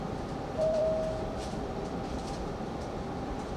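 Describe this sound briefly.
Steady hum and hiss inside a stationary Hanshin 5500-series electric train car at a platform.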